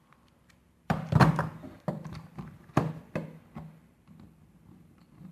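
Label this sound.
power drill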